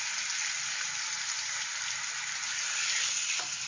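Chunks of raw meat sizzling steadily in hot oil in a wide pan, just after going in, on high heat to sear them.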